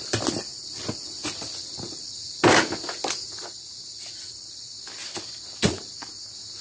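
Steady high chirring of insects, with scattered footsteps and short knocks as fresh oil palm fruit bunches are handled on a motorcycle's wooden rear carrier. The loudest knock comes about two and a half seconds in, and there are two more near the end.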